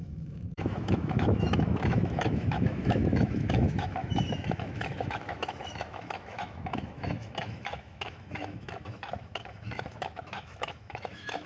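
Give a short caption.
Two harnessed draft horses' hooves clip-clopping steadily on asphalt as they pull a wagon.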